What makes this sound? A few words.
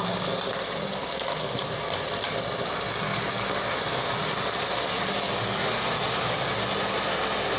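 frying food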